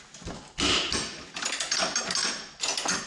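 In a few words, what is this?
ratchet wrench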